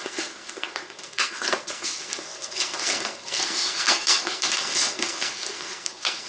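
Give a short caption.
Folded sheets of standard origami paper rustling and crackling as fingers slide module tabs into pockets, a continuous run of small, irregular crinkles and light clicks.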